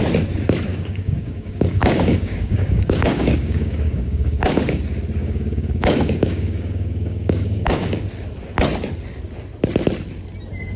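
Aerial fireworks bursting in quick succession: about sixteen sharp bangs at irregular spacing, several in close pairs, each trailing off in an echo.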